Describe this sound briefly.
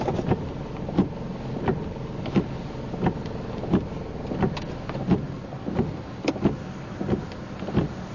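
Car windshield wipers running fast.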